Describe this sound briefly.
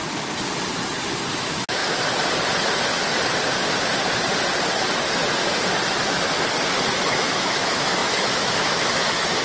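Steady rush of flowing water from a jungle stream.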